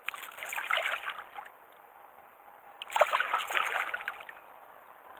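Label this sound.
fish splashing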